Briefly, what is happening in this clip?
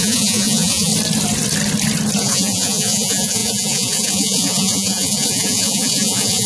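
Tap water running steadily into a sink, splashing over a budgie being bathed under the stream.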